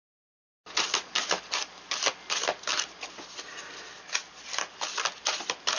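A deck of tarot cards being shuffled by hand: a run of sharp card clicks and slaps, dense at first and more spaced out in the second half. It starts after about a second of dead silence.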